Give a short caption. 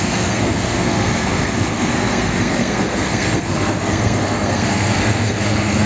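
Steady drone of a car driving at speed on a highway: engine and tyre noise with rushing air, unbroken throughout.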